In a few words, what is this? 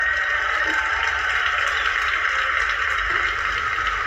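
applause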